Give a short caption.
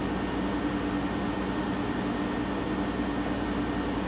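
Refrigerator running: a steady electric hum with a low rumble underneath and a faint high whine.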